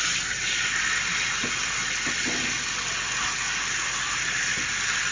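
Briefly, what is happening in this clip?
Kitchen faucet spray running steadily onto a wet capuchin monkey's back and into the sink below: an even hiss of running water.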